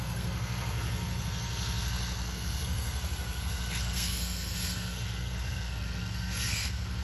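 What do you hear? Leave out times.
Diesel locomotive engine running steadily with a deep, even hum.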